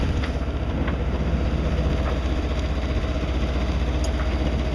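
A sailboat's engine running steadily while under way through choppy water, with a low rumble under a haze of wind and water noise.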